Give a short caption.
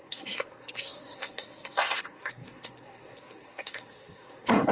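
Trading cards being handled and flipped through by hand: a scatter of light clicks and flicks of card stock.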